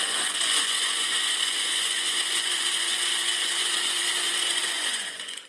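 Countertop blender motor running steadily at full speed, churning banana, tomato juice and dog food into a purée, then switched off about four and a half seconds in and spinning down.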